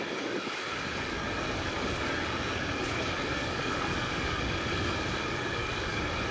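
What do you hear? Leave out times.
Container flat wagons of a long intermodal freight train rolling past on electrified track, a steady loud rumble and clatter of wheels on rail.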